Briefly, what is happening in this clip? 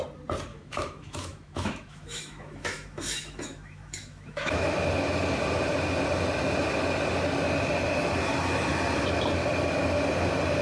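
A cleaver chopping on a wooden chopping block.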